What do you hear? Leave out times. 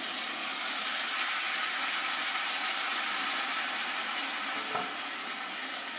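Food frying in a pan, a steady sizzle as it is stirred, with a few sharp clicks of a utensil.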